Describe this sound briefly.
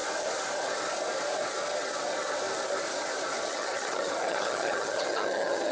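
A metal ladle scraping and stirring diced ingredients frying in a wok over a gas wok burner, with a steady rush and sizzle throughout.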